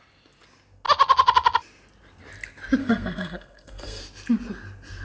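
A short, rapid, high-pitched giggle about a second in, a quick run of about eight 'ha' pulses, followed by faint low voices.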